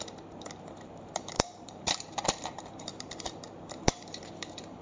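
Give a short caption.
Hard plastic toy train and playset pieces clicking and clacking as they are handled: many irregular small knocks, with a few louder clacks, over a faint steady low hum.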